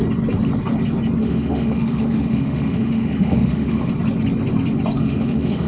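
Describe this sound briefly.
Water lapping and trickling against a boat hull over a steady low hum, with faint fine ticking throughout.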